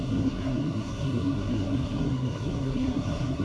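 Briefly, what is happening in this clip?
Wake boat's inboard engine running steadily at surfing speed, an even hum, over the rushing churn of the boat's wake.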